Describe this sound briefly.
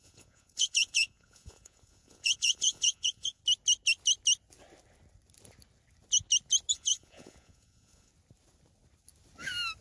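Herding-dog whistle commands: several bursts of rapid warbling notes on one high pitch, mixed with a few sliding whistles that swoop up or down.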